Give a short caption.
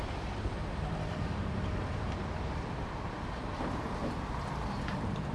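John Deere 470G track excavator's diesel engine running steadily under hydraulic load as it digs and swings loads of dirt into a dump truck.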